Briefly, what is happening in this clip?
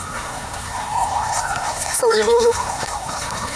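Domestic poultry calling nearby.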